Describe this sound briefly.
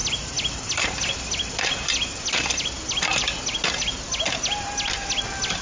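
Birds calling with short whistled notes over a background of sharp ticks and clicks.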